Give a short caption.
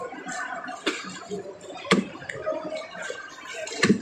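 Meat cleaver chopping through a threadfin fish head onto a chopping block: about five sharp chops at irregular spacing.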